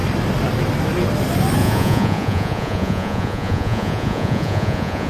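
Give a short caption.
Steady road noise of a vehicle motorcade, engines and tyres running on the road, with faint voices in the background.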